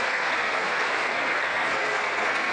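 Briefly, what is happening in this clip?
An audience of schoolchildren and staff applauding steadily.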